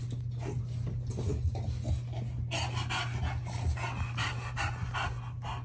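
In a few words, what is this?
dog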